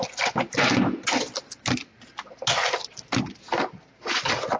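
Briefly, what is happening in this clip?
A cardboard hockey card box and its foil packs being handled on a desk.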